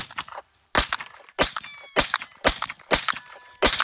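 Walther PPX semi-automatic pistol fired seven times in quick succession, about one shot every half to three-quarters of a second, each shot followed by a short echo.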